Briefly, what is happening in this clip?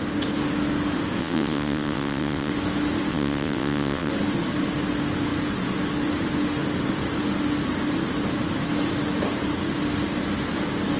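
Steady machinery hum of kitchen equipment.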